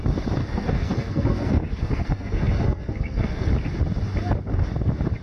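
Motorboat running fast through choppy sea: a steady engine drone mixed with the rush of spray off the hull and heavy wind buffeting the microphone.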